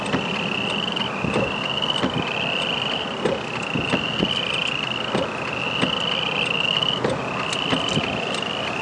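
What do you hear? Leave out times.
A chorus of chorus frogs calling.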